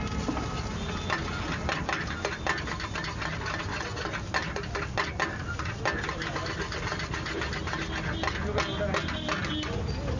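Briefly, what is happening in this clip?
Metal spatula scraping and clinking rapidly against a wok as egg bhurji is stirred and fried, over a steady sizzle.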